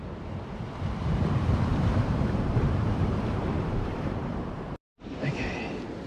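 Surf washing against a rocky shoreline, with wind buffeting the microphone; it swells louder about a second in. The sound cuts out for a moment near the end.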